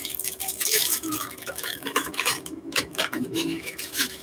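Light rustling and irregular small clicks as white wrapping is pulled off a glass cup and the cup is handled.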